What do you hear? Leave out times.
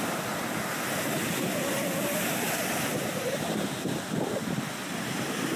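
Sea surf breaking and washing up a sandy beach in a continuous rushing wash, with wind buffeting the microphone in several low thumps.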